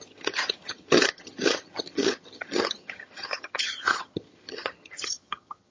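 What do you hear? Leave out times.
Dry edible clay chunks being bitten and chewed: a rapid run of crisp crunches.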